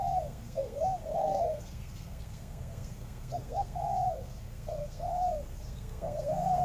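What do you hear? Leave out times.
Doves cooing over and over, short coo phrases following one another with only brief gaps.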